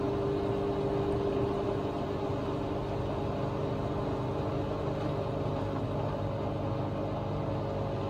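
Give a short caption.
Hoover Axi Smooth 1600 washing machine on its spin, drum and motor running steadily at speed with a whine and rush.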